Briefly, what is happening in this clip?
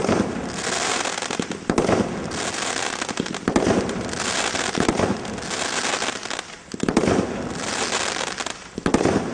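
Brothers 'Light Brigade' 500-gram firework cake firing shot after shot.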